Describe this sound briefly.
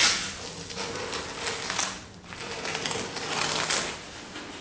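Thin plastic protective sheeting being peeled and pulled off a mirror, crinkling and rustling in uneven bursts.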